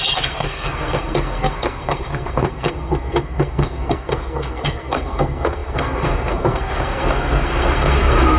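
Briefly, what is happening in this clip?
Screwdriver undoing the screws of a plastic battery charger case.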